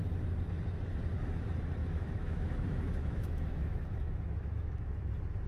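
A 1992 Ford F-150 driving, heard from inside the cab: a steady low drone of engine and road noise.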